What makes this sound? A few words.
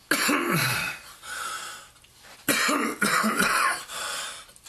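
cough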